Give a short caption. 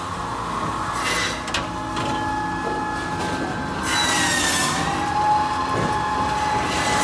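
Pezzolato PROFESSIONAL 2.0 firewood disc processor running with a steady whine. Several spells of rasping wood noise come from logs being cut and moved through the machine, with a few sharp knocks of cut rounds dropping down the chute.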